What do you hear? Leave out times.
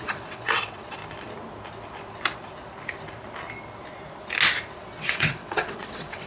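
Scissors making a few short snips through folded paper.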